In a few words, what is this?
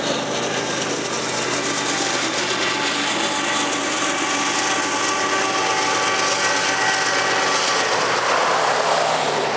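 freight train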